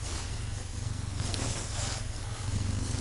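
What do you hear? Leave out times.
Domestic cat purring steadily, a low, rapid rumble, while its chin and neck are being stroked, with soft rustling of the hand on its fur.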